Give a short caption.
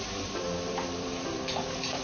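Food sizzling in hot oil in a cooking pan while a spoon stirs it.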